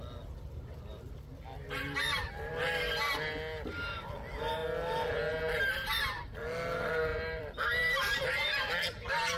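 A flock of geese honking, with many loud calls overlapping from about one and a half seconds in.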